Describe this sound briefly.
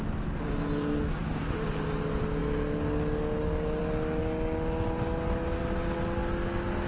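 Kawasaki Z900 inline-four engine heard from the rider's seat while riding at highway speed.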